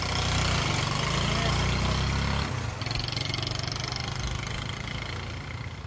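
Motorbike engine running with road noise. It starts suddenly and loud, then drops back to a lower, steady level about two and a half seconds in.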